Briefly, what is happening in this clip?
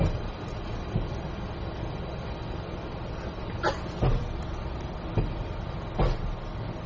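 Cabin sound of JR Hokkaido's rail-running dual mode vehicle, a converted minibus: a steady engine and running drone, with about seven sharp, irregularly spaced knocks as its wheels pass over the track.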